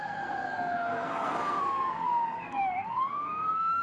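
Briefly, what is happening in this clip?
Fire truck sirens on emergency response, one apparatus after another. First a long wail falling slowly in pitch.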